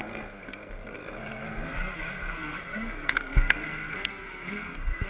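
Motocross bike's engine, heard from a camera mounted on the bike, revving up and down as the rider works the throttle along a dirt track. Several sharp knocks cut through it, the loudest about three and a half seconds in.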